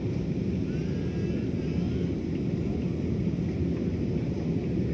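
Steady cabin noise of an airliner in its climb after takeoff: a dense, even rumble of engines and rushing air heard from inside the passenger cabin.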